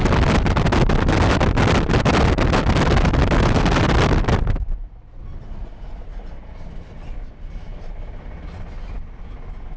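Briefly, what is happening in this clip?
Moving passenger train heard at an open window: loud rushing wind and wheel-on-rail noise.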